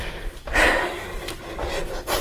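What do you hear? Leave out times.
A woman breathing hard through mouth and nose.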